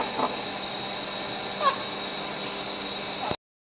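Steady hum of a running biomass boiler plant, with a constant high whine, and a short squeak that falls in pitch about two seconds in. The sound cuts off suddenly about three and a half seconds in.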